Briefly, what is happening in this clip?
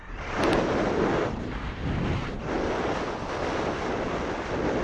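Wind rushing over the microphone of a keychain camera on a moving racing bicycle.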